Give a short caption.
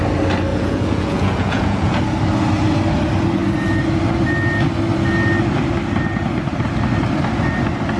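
Komatsu PC200 hydraulic excavator working: its diesel engine runs steadily under load.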